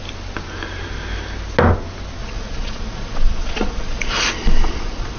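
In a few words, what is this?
jar and hands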